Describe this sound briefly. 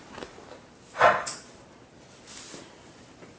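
Light knocks.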